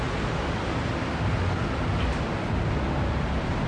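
Steady, even background noise of a parking garage, strongest at the low end, with no distinct events standing out.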